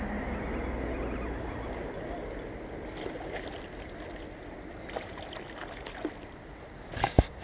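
A steady low rumble, like road traffic passing, fading over the first few seconds. Then scattered light clicks and a sharper knock near the end as the spinning reel and rod are handled.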